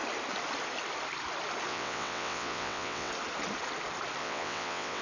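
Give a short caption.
Shallow mountain river, the Valser Rhein, rushing steadily over rocks.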